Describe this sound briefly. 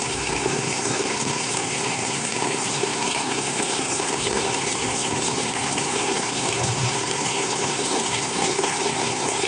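Water running steadily into the tub of a Giantex EP23113GB top-loading washing machine as it fills for its final rinse, with a few faint clicks.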